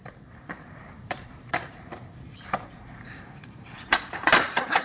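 Skateboard wheels rolling over a concrete sidewalk, clicking across the slab joints. About four seconds in the tail snaps down for a flip trick, followed by a loud clatter of the board hitting the pavement.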